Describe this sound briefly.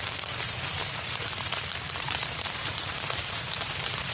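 Steady rain falling on wet grass and stone.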